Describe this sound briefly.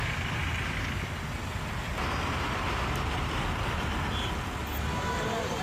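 Steady low rumble of road traffic stuck in a jam: heavy vehicles and cars idling and creeping, with no horns or sharp sounds standing out.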